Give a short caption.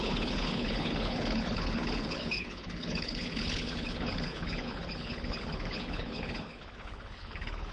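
A Bengal gram reaper-harvester running, a steady machine noise with a constant whine.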